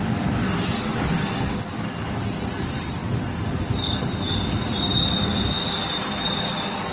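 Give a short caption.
New Jersey Transit train arriving. It opens with a short horn sound.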